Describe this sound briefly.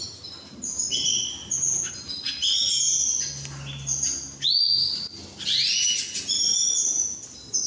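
Canary singing: a string of chirps and rising whistled notes, repeated over and over.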